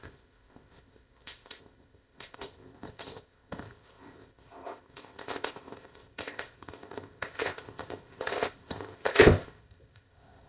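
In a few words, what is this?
packing tape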